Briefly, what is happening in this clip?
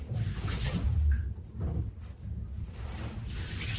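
Kitchen tap water splashing faintly into a stainless-steel sink in short spells as hands wash under it.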